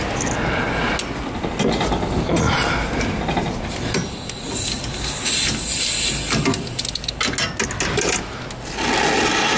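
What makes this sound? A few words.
torch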